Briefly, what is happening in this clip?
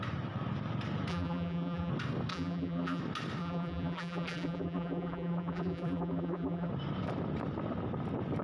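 Motor scooter riding in dense city traffic: engines idle and run at low speed around it.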